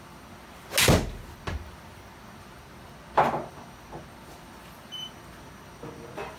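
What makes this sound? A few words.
golf club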